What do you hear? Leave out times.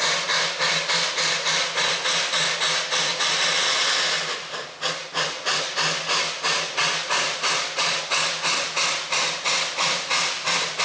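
Puffing Billy's NA class 2-6-2T narrow-gauge steam locomotive 12A working a train.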